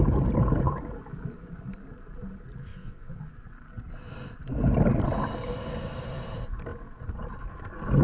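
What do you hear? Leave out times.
Scuba diver breathing through a regulator underwater.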